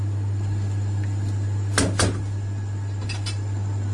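Steady low hum, with two sharp knocks close together about two seconds in and a couple of fainter taps about a second later.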